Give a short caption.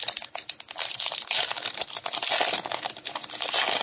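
Foil wrapper of a 1994 Topps Stadium Club baseball card pack crinkling and tearing as it is ripped open and peeled back by hand: a rapid run of crackles.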